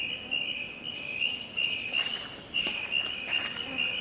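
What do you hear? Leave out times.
A forest insect chirping steadily, a continuous run of evenly spaced high pulses, with scattered knocks and rustles of luggage being handled.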